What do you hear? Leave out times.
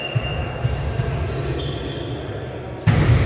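Indoor volleyball rally in a large echoing gym: the ball is struck sharply a few times.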